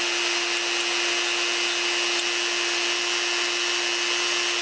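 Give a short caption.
Dremel rotary tool running at a steady speed, its bit scraping away the stuck remains of a broken plastic odometer drive gear on its metal drive pin.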